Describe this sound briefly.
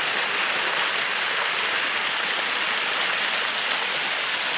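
Water rushing over rock in a small jungle stream or cascade: a steady hiss.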